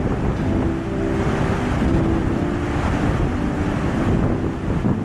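Steady rushing noise, heaviest in the low range, with faint held tones coming and going.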